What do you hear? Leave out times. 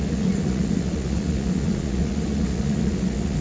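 Steady low rumble of an Airbus A320's jet engines at low power as the airliner taxis, heard from inside the passenger cabin, with a few faint clicks.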